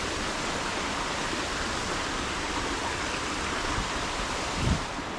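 Stream water running steadily, with one dull thump about five seconds in.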